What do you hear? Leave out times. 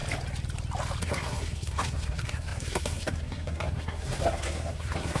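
Shallow pond water splashing and trickling as someone wades and lifts plastic bottles out of it.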